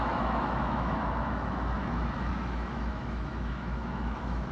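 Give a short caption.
Ocean waves washing against a rocky shore, heard as the soundtrack of a video played back.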